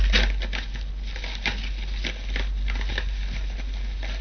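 Paper mailer envelope crinkling and rustling as hands dig into it and tip it up to empty it, irregular crackles loudest in the first second and sparser after.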